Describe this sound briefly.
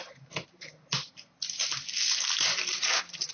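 A few light clicks of cards being handled.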